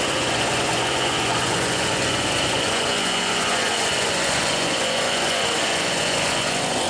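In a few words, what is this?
generator engine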